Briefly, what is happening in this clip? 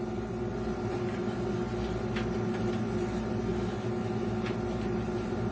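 Steady machine hum made of several fixed tones, holding an even level.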